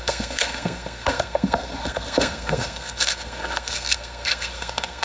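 Pages of a hardcover picture book being turned and handled: a scatter of short paper rustles and light taps, busiest in the first half.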